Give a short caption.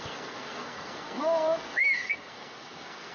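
A person whistling to call dogs.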